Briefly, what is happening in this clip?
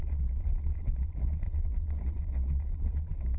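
Wind buffeting the microphone of a bicycle-mounted camera while riding, a loud steady low rumble.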